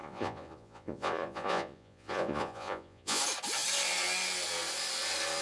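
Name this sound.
grinder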